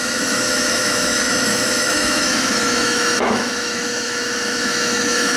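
Nama slow juicer's motor running steadily in blend mode, a hum with several steady tones, churning soaked almonds and water into almond milk. A brief louder noise about three and a half seconds in.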